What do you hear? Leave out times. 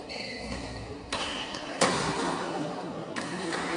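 Badminton rally on an indoor court.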